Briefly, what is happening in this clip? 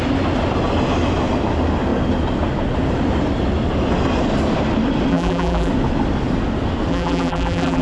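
Double-stack intermodal freight cars rolling past on the rails: a steady, loud rumble of steel wheels on track.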